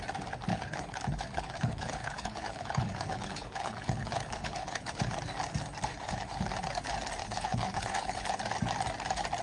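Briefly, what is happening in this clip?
Horses' hooves clattering on a paved road, a dense, unbroken run of clicks and knocks.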